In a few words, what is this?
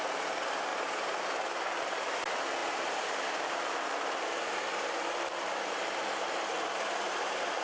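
helicopter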